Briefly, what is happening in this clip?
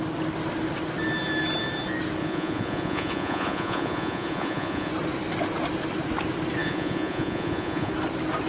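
Motorboat engine running with a steady drone, over a hiss of rushing water.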